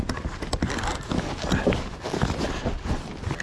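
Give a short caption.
Handling noise as a rod is taken up and a conventional baitcasting reel is cranked: clothing rustling, knocks against rod and reel, and the reel turning.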